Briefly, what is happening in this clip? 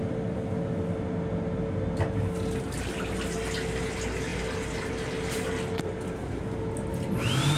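Toilet on an M7 commuter railcar flushing: a rush of water.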